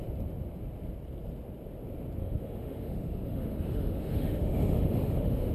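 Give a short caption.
Airflow buffeting the microphone of a camera carried by a paraglider in flight.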